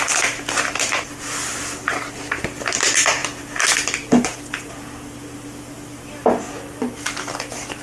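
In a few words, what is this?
spice packet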